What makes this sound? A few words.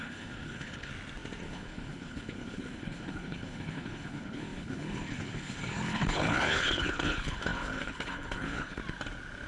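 motorcycle engine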